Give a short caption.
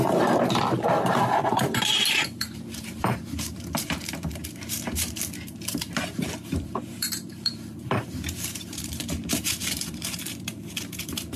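A metal spoon and spatula clinking and scraping against a frying pan and a metal baking tray as a thick sweet mixture is scooped out and spread flat.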